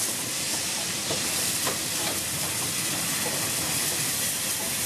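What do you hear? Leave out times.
Bulleid West Country class steam locomotive No. 34007 passing with a train of goods wagons: steady steam hiss and running noise.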